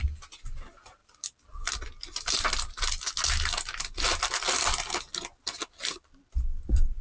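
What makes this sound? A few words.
card pack wrapper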